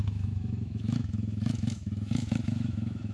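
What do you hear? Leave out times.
Motorcycle engine running at a steady, low speed, with a few sharp knocks and clatters over it.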